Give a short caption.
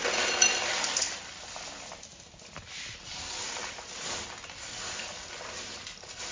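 Popcorn tipped into a pan of hot caramel sauce and stirred with a silicone spatula.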